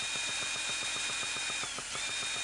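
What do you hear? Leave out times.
Electric drill spinning a Roto-Start to crank a nitro RC car engine.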